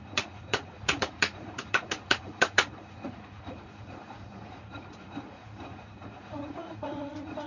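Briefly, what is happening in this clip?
Zanussi EW800 front-loading washing machine running a rinse with a steady low hum.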